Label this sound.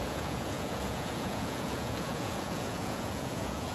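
river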